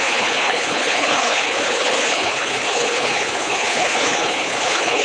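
Steady, loud rushing machine noise, like a running blower or motor, from the noodle packing line. It falls off sharply near the end.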